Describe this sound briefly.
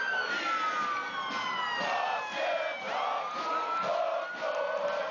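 Several overlapping siren-like wails over steady crowd noise.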